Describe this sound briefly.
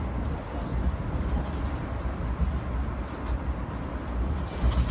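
Zocotren tourist road train heard on board while moving: its engine and tyres give a steady low rumble.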